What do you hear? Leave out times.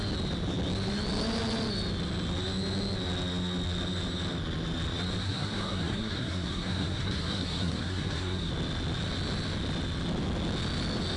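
Quadcopter's four 2212 1000 kV brushless motors spinning unbalanced propellers, heard from the camera on its frame: a loud, steady high whine that rises and falls in pitch over a low drone.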